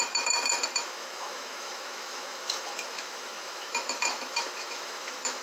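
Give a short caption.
A plastic fork tapping and scraping against a clear glass bowl while picking up shrimp: short clusters of light clinks with a brief ring.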